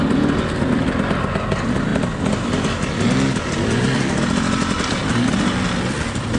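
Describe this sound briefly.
Enduro dirt bike engine running under the rider, its revs rising and falling repeatedly with the throttle.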